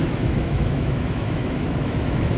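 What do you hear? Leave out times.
Steady rumble of street traffic.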